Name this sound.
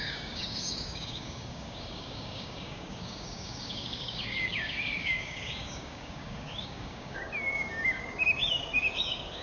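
songbird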